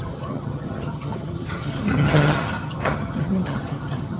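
Restaurant room noise: a steady background hum with a few sharp clicks, and a short, louder low burst about two seconds in.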